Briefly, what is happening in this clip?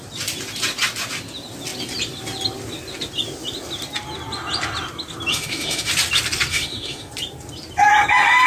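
Month-old Indonesian black chicks peeping and pecking grain from a feed tray, with many small taps.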